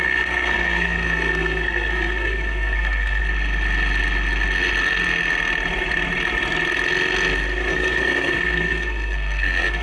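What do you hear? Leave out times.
Motorcycle engine running while riding a winding road, its pitch rising and falling through the curves, under heavy wind rumble on the microphone. A steady high whine sits over it throughout.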